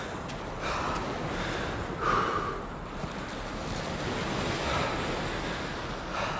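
Sea surf washing onto a beach, a continuous rush of noise that swells and eases. A few short brighter sounds sit over it, the loudest about two seconds in.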